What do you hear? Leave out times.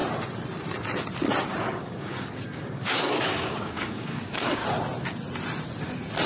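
Dry sand with small gravel grains pouring from cupped hands and being raked by fingers, a grainy rustle.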